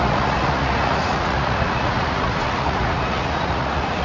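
Steady outdoor background rumble and hiss, even throughout, with no distinct knocks or crashes.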